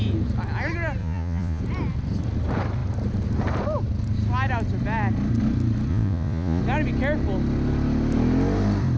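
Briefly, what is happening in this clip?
Four-wheeler (ATV) engine revving under load on a hill climb, its pitch rising and falling repeatedly as the throttle is worked.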